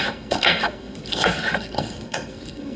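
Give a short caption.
Kitchen knife chopping an onion on a plastic cutting board.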